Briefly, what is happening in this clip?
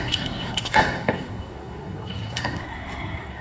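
Close-up eating sounds from a person biting and chewing a fried roll.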